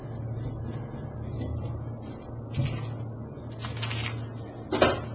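Handling noise from a Blue Yeti USB microphone being turned on its metal stand: a few soft knocks and rubs about halfway through and one sharper knock near the end, over a steady low hum.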